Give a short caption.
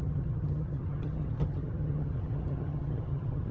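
2007 Ford Fusion 1.4 16V's 1388 cc inline-four petrol engine running while the car is driven, over a steady low road and tyre rumble with scattered light ticks.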